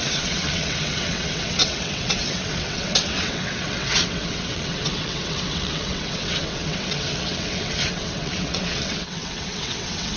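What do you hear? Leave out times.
Chicken wings and diced bell peppers sizzling in a stainless steel wok while a metal spatula stirs and scrapes.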